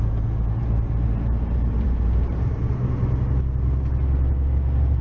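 Heavy truck's diesel engine running as it drives along, a loud, low steady drone; its note shifts about three seconds in.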